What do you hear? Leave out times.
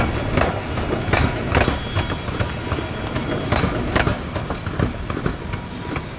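Electric commuter train passing close by, its wheels clacking irregularly over the rail joints over a low rumble, with the sound easing as it moves away.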